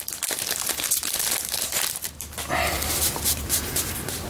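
Foil wrapper of a Magic: The Gathering Modern Masters booster pack crinkling and crackling as the pack is pulled open and the cards slid out. About halfway through it gives way to fainter handling of the card stack.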